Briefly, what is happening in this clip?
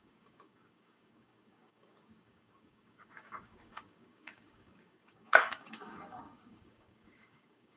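Scattered small clicks and taps, like handling at a computer desk.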